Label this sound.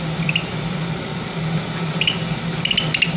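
budgerigar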